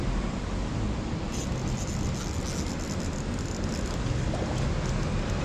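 Steady rush of a fast-flowing river, with wind rumbling on the microphone.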